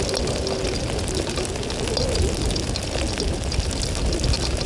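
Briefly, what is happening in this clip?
Steady rain, a continuous hissing patter, with scattered sharp drops ticking close to the microphone.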